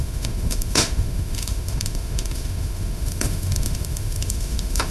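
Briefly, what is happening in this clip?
Wood logs burning in a fireplace: a low steady rumble of flames with irregular sharp crackles and pops.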